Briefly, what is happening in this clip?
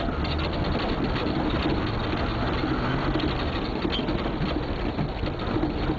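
Rally 4x4's engine running hard, heard from inside the cabin, with a steady drone under dense rattling and many short knocks as the vehicle bounces fast over a rough dirt track.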